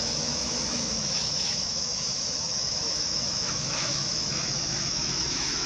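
A chorus of insects droning steadily at a high pitch, over a low, even background rumble.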